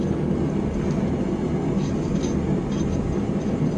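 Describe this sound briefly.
Steady low roar of a propane gas forge, with a few light metallic clinks from a hot railroad spike being worked in a vise.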